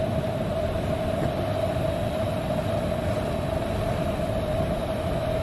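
Jetboil stove burning on a Primus gas canister: a steady hiss with one steady note running through it, the water almost at the boil.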